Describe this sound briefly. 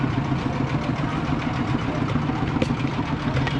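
A vehicle engine idling steadily with an even, rapid pulsing.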